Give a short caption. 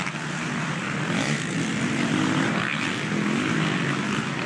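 Motocross dirt bikes racing, several engines revving continuously with their pitch rising and falling.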